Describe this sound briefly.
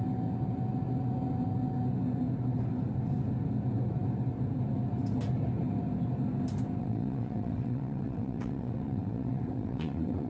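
Inside a VR Intercity passenger carriage running on the rails: a steady low rumble.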